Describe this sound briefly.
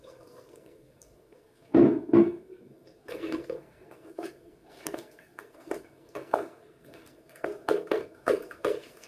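Thick beetroot-and-watermelon juice pouring faintly from a glass pitcher into a stainless steel strainer.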